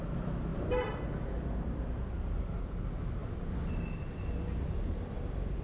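Street traffic rumbling steadily, with one short vehicle horn toot about a second in and a faint thin high tone a few seconds later.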